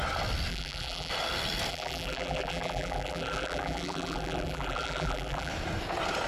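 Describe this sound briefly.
Cyclocross bike riding over rough ground: tyres rumbling, the bike rattling and wind buffeting the microphone.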